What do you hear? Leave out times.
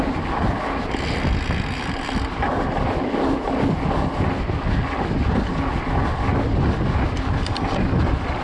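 Wind rushing over the microphone over the rumble of a hardtail mountain bike's 29-inch knobbly Maxxis tyres rolling on a dirt and gravel track.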